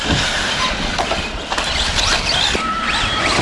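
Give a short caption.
Radio-controlled trucks driving on gravel: electric motors whining in short rising and falling runs over the crunch of tyres on loose stones, with a knock now and then.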